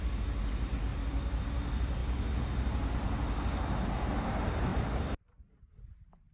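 Steady traffic noise of a city street, which cuts off suddenly about five seconds in, leaving a quiet room with a few faint knocks.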